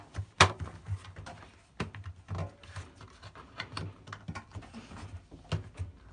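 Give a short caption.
Irregular handling noise as a rubber washing machine door seal is worked by hand onto the lip of the outer tub: scattered taps, knocks and rubbing, with a few sharper clicks.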